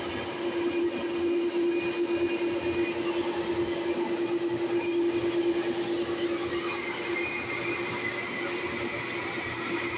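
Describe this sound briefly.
Airbus A330's jet engines running at idle as it taxis in at close range: a steady hum with a thin, high whistle above it.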